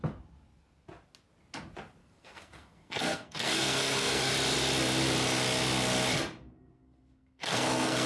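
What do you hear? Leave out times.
A series of clinks and knocks from tools being handled.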